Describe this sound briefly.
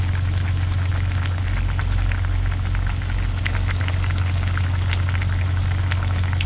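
Pot of kimchi stew bubbling at a full boil, with lots of small irregular pops and ticks. A steady low hum runs underneath, from the idling truck.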